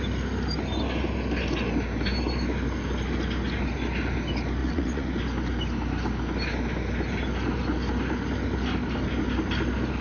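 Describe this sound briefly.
Crawler bulldozer running under load, its diesel engine drone mixed with the steady clatter and rattle of its steel tracks.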